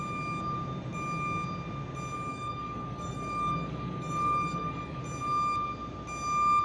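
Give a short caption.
Dump truck's engine running.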